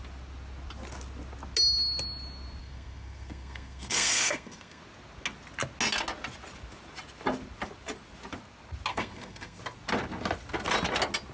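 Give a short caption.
Scattered metal clicks and knocks from a wrench on bolts and from the Toyota Prius V's windshield wiper linkage being worked loose.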